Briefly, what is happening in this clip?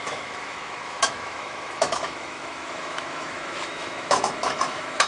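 Sharp metallic clanks of cooking utensils against steel woks.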